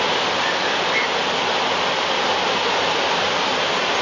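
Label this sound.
waterfall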